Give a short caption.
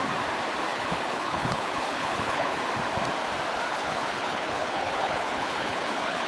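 Steady wash of small surf breaking and running up a sandy beach.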